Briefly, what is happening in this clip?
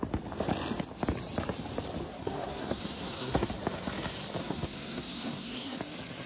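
Firecrackers going off in a rapid, continuous crackle of many small bangs.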